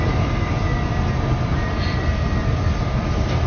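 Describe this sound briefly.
Chicago 'L' rapid-transit train running on elevated track, heard from inside the car: a steady low rumble of wheels and running gear with a faint steady whine.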